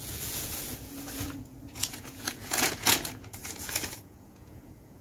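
Plastic bag wrapping crinkling and rustling as a package is handled and opened, with a run of sharp crackles about two to four seconds in.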